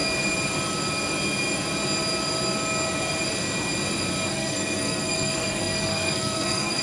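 A vehicle running steadily: an even rushing noise with several thin, steady high whines over it.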